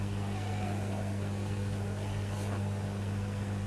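Steady low hum with a faint even hiss behind it, unchanging throughout, with nothing else standing out.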